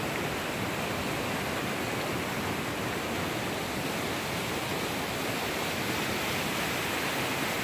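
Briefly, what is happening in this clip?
White water of a mountain river rushing over a rocky cascade: a steady, even rush of falling and tumbling water.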